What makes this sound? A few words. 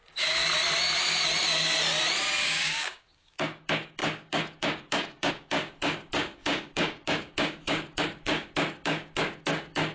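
cordless drill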